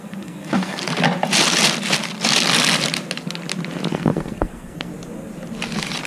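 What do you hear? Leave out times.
Plastic packaging wrap crinkling and rustling in repeated bursts as it is handled inside a cardboard box.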